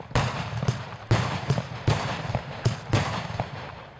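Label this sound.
fireworks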